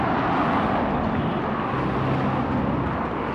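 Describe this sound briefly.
Street traffic going past.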